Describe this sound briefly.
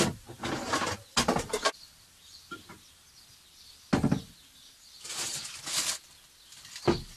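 Stainless steel cooking pots being taken out of low storage and set on a kitchen counter.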